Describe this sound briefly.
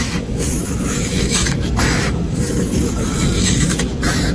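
Scissors snipping through stitched embroidered vinyl in a run of short, irregular cuts, faint over a low room hum.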